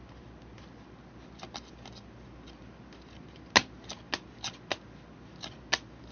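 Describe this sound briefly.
Optic football trading cards being handled and flipped one by one.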